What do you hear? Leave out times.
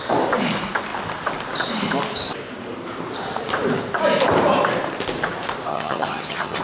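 Table tennis ball struck back and forth in a rally: quick sharp clicks of the ball on the rubber bats and the table. Voices chatter in the background.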